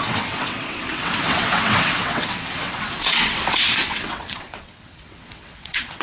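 Footsteps scuffing and crunching on loose debris on stone cellar stairs, with clothing rustle. Two sharp crunching steps come about three seconds in, and a few more knocks near the end.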